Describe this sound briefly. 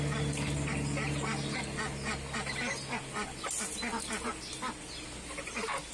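Farmyard poultry calling, with many short repeated calls.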